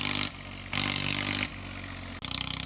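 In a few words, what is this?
tractor engine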